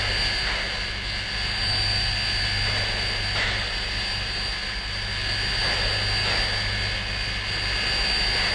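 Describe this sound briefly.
Steam locomotives.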